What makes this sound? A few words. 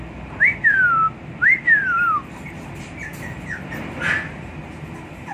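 puppy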